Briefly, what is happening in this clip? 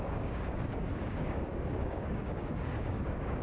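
Steady road noise of a car driving in city traffic: tyre rumble and wind, with no break.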